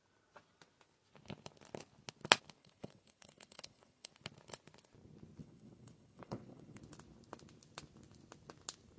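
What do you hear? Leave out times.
Wood fire crackling, with irregular sharp pops and snaps.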